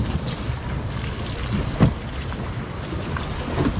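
Wind buffeting the microphone over sea water sloshing around a floating plastic cube pontoon dock, with a sharp knock about two seconds in and a softer one near the end.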